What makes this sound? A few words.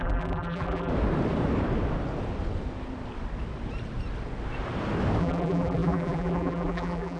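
ocean surf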